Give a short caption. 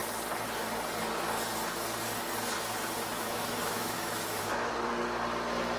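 A small belt sander and a shop vac with a cyclone dust separator running together while a maple glide bait's head and tail are beveled against the sanding belt.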